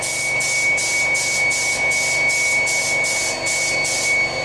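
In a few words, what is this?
spray gun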